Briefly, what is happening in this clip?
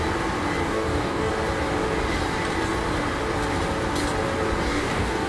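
Steady mechanical room hum, with a few faint clicks as the plastic model-kit fuselage parts are handled.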